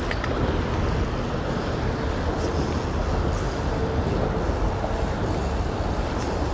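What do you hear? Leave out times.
Drag of a Daiwa Emeraldas Air spinning reel giving line to a hooked kingfish, a thin high whine that comes and goes. It sits over a steady rumble of road traffic and wind.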